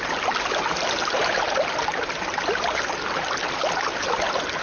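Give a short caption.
Continuous water ambience of trickling and bubbling water, steady throughout.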